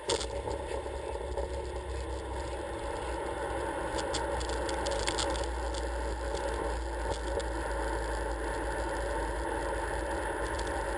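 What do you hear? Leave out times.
Aircraft cockpit noise as the plane floats just above the runway.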